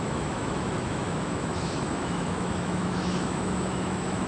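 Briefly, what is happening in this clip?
Steady outdoor forest ambience: a continuous high, thin insect trill over a soft hiss.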